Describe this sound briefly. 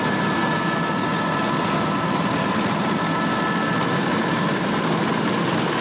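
Helicopter in flight heard from inside the cabin: a steady drone of rotor and turbine with a rapid beat and a few thin, constant whining tones.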